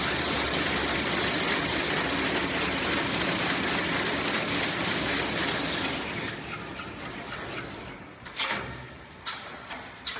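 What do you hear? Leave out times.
Semi-automatic toilet paper rewinding machine running, a steady mechanical noise.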